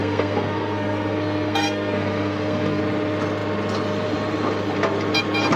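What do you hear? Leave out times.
JCB JS175 excavator running steadily under load while digging soil and swinging to dump it into a truck.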